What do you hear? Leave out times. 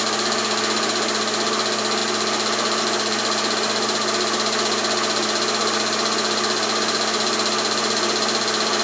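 8mm film projector running steadily: an even mechanical hum with the whirring clatter of its motor, fan and film-advance mechanism.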